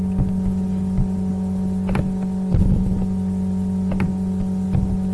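Steady low electrical hum with a few faint clicks scattered through.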